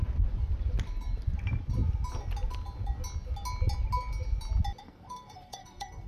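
Livestock bells clinking irregularly at several different pitches. A low rumble sits under them and drops away about five seconds in.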